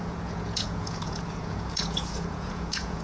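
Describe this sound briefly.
Close-up chewing of a crisp vegetable salad.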